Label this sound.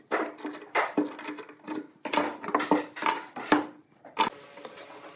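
C-clamp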